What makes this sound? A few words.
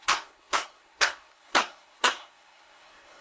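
bangs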